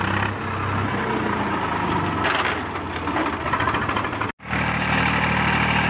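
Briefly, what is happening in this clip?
Farmtrac tractor's diesel engine running steadily, heard close up from the driver's seat.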